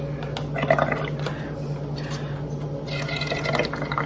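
Air blown through a drinking straw into a cup of soapy paint mixture, bubbling and gurgling softly as the foam builds up, louder for a moment about a second in and again around three seconds in.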